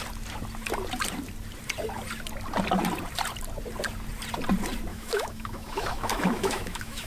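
Water slapping and splashing irregularly against the hull of a small drifting fishing boat, with a faint steady hum underneath.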